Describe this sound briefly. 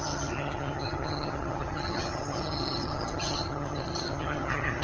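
Wild birds chirping and trilling in forest over a steady low background rumble.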